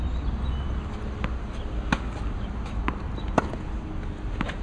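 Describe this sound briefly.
Tennis ball being hit with rackets and bouncing on a hard court in a rally.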